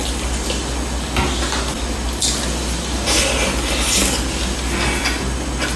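Close-up eating sounds: soft wet chewing and mouth noises, with a plastic spoon scraping and tapping in a lunchbox of rice now and then. A steady low hum runs underneath.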